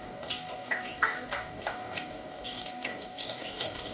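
Worcestershire sauce dripping and splashing in short irregular spurts from a bottle's narrow neck into a metal mixing bowl of marinade.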